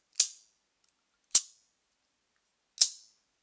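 Hard plastic clicks from a Kamen Rider Fourze Hand Astro Switch gashapon toy being worked: three sharp snaps about a second and a half apart as its spring-loaded hand piece is popped out with the button and pushed back into place, then a faint tick near the end.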